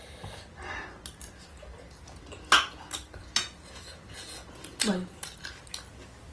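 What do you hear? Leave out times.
A steel spoon clinking and scraping against a ceramic plate while food is stirred and scooped: irregular sharp clinks.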